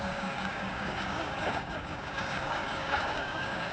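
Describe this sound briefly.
Two UDI RC Venom remote-control racing boats running across the water, their small electric motors giving a steady whine.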